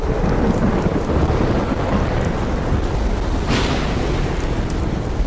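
Thunderstorm: heavy rain over a continuous low rumble of thunder, with a sharp crack about three and a half seconds in.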